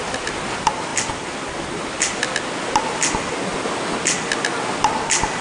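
Sea surf washing into a rocky cave, a steady rush of water, overlaid with a dozen or so sharp keystroke clicks, irregular and about two a second, from a typed-text title effect.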